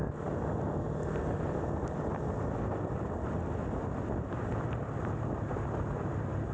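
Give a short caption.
Kawasaki Ninja 250R's parallel-twin engine running steadily at cruising speed, mixed with wind and tyre noise on a wet road.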